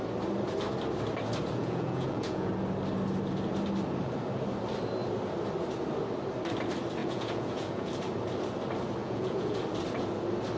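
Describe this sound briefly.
City bus running, heard from inside: a steady engine and drivetrain drone with a whine that rises and falls in pitch as it speeds up and slows, and frequent clicks and rattles from the body.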